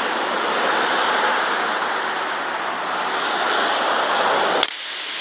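A steady hiss, then one sharp crack nearly five seconds in: a single shot from a PCP air rifle.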